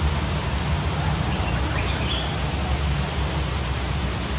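Steady, shrill drone of an insect chorus in tropical forest, continuous throughout and shifting slightly in pitch about three and a half seconds in, over a low steady rumble.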